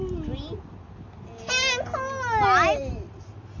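A young child's high-pitched wordless vocalizing: a drawn-out call falling in pitch at the start, then a longer call about two seconds in that rises and then slides down.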